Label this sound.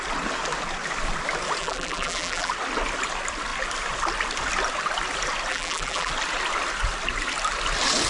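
creek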